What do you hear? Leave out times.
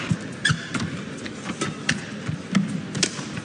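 Badminton players' shoes squeaking and thudding on the court mat.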